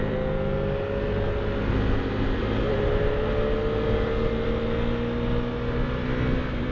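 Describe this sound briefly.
Husqvarna Svartpilen 401's single-cylinder engine running under load.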